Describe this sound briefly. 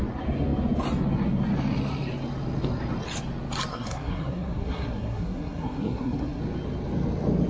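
Bricklaying close up: a steel trowel scraping mortar and bricks being knocked into place, with sharp taps and knocks scattered through. Under it runs a steady low engine hum.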